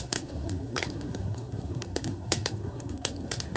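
Wood fire burning old wooden floorboards, crackling with frequent irregular sharp pops over a steady low rumble.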